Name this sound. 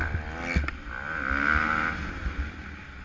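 dirt bike engine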